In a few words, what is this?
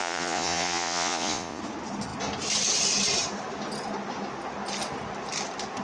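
water splash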